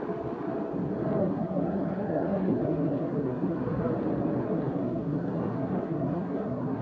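Jet airliner passing overhead: steady engine noise with a faint whine that slowly falls in pitch.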